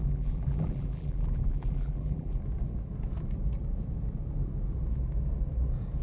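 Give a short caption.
Car engine and tyre rumble heard inside the cabin as the car climbs a steep brick-paved lane.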